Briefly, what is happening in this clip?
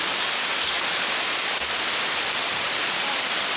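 Forest ambience.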